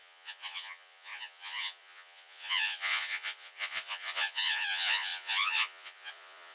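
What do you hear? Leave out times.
Steel vise jaw slid back and forth by hand on wet 600-grit wet/dry sandpaper on a granite surface plate: faint, irregular strokes of scraping with squeaks, and a few sharp clicks.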